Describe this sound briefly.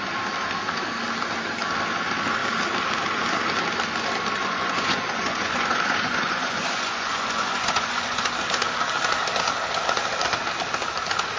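LGB garden-scale model train running along its track, heard close up from on board: a steady whine from the motor and gears, with many small clicks from the wheels on the rails.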